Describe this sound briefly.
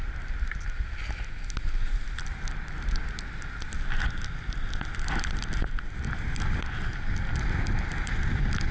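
Wind buffeting a moving camera's microphone while riding down a snow slope, with a steady hiss of sliding over the snow and scattered clicks and knocks.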